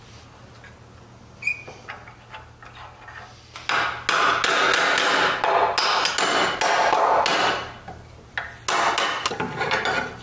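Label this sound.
hammer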